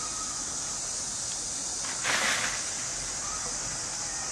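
Steady high-pitched chorus of insects, with a brief rushing hiss of noise a little past halfway.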